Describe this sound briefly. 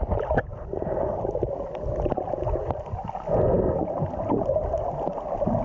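Muffled underwater noise picked up by a GoPro in its waterproof housing.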